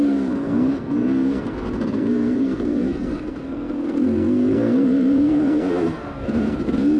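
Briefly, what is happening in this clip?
Yamaha YZ250X two-stroke dirt bike engine revving continuously while being ridden. Its pitch rises and falls constantly with the throttle, with a few brief drops in loudness.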